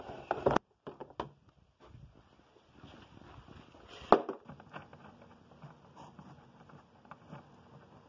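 Clicks, knocks and rustling from hands and parts being handled, with one sharp knock a little before halfway, then softer scattered ticks.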